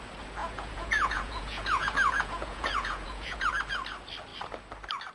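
Bengalese finch singing: a chattering run of short chirps and quick downward-sliding whistled notes. The sound cuts off abruptly near the end.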